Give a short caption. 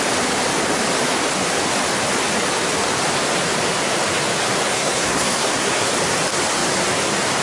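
Mountain stream rushing and cascading over rocks in a narrow gorge: a steady, unbroken rush of white water.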